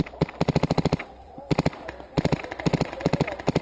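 Paintball marker firing: sharp pops in fast strings of several shots a second, with short pauses between strings.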